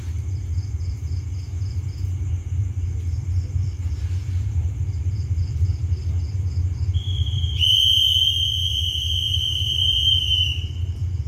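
Low steady rumble of a diesel train engine, with insects chirping in short pulsed runs. About seven and a half seconds in, a shrill steady whistle sounds for about three seconds and cuts off suddenly.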